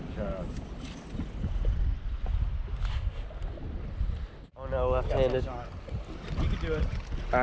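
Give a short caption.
Wind buffeting the microphone in a steady low rumble, with choppy water lapping against a small boat's hull.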